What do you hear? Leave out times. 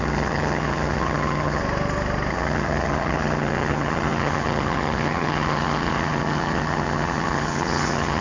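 Go-kart engine running under throttle, heard close up from the kart itself.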